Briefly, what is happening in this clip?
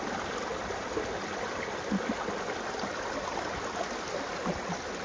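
Shallow river water running steadily out of a row of large concrete culvert pipes.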